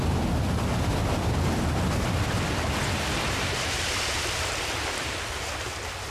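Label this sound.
wind and surf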